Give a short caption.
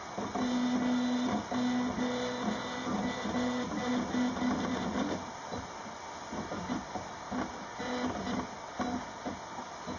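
RepRap Mendel 3D printer's stepper motors whining at a steady pitch as the print head runs long moves.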